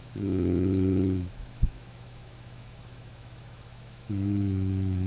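A man snoring in deep sleep: two snores, each a little over a second long, starting about four seconds apart, with a short click just after the first.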